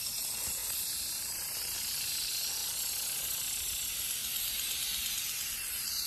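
Steady high hiss of water spraying from a garden sprinkler.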